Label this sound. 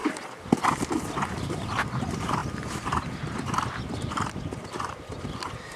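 horse hooves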